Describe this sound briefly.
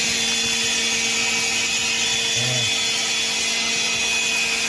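Steady machine noise.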